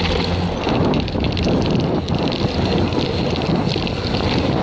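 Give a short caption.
Mountain bike descending a dirt and gravel trail at speed, heard from its handlebars: tyres rolling and crunching over the ground, the bike clattering over bumps, with wind rushing over the microphone.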